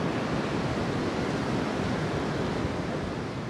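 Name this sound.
wind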